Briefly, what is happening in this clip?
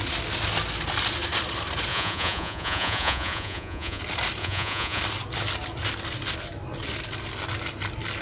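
Aluminium foil crinkling and crackling as hands fold and press it into a parcel around a fish.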